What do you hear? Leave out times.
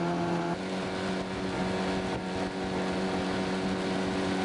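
Yamaha 15 hp twin-cylinder tiller outboard running steadily under way, with wind and water rush.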